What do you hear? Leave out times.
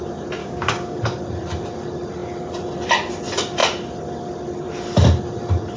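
A few light clinks of dishes.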